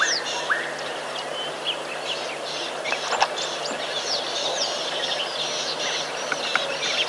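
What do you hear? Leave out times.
A chorus of many wild birds chirping and trilling over one another.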